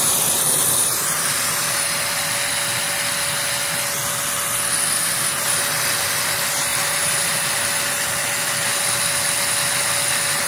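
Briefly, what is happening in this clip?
Vacuum motor running steadily for a Lego-built vacuum engine: an airy rushing hiss with a thin steady whine.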